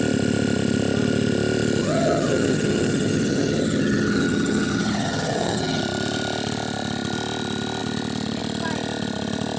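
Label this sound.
chainsaw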